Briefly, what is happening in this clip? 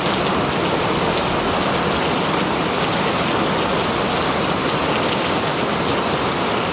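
Steady rain falling: an even hiss with faint, scattered drop ticks, and no thunder.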